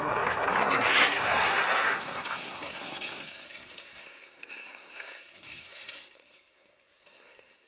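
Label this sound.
skiing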